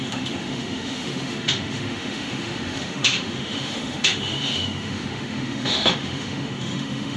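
Metal roller cutter being pushed across a slab of peanut-jaggery chikki to score it into pieces, giving several sharp metallic clinks at irregular intervals over a steady low hum.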